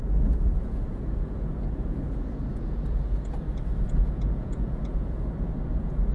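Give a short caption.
Inside the cabin of a BMW i3 electric car on the move: steady low tyre and road rumble.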